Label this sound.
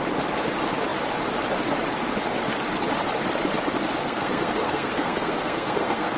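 stream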